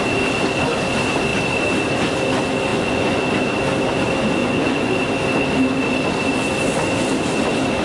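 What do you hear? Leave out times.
Steam-hauled passenger trains running side by side on adjacent tracks: a steady rail rumble and rattle with a high-pitched whine held at one pitch.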